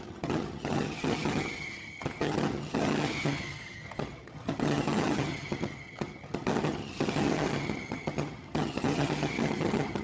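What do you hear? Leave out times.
Aerial fireworks display.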